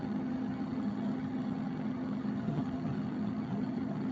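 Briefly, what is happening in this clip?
An NJ Transit diesel-hauled commuter train approaches the station, its engine hum growing stronger as it nears.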